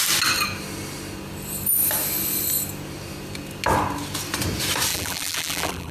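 Dry quinoa grains poured from a bag into a small glass bowl, a brief rushing patter at the start. About three and a half seconds in comes a sharp glass knock, followed by a short rattle and clinking of grains shifting in the glass bowl.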